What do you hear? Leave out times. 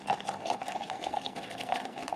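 Stirring stick knocking and scraping around a clear bowl as clear glue and borax solution are stirred nonstop into slime: a continuous run of irregular clicks and scrapes.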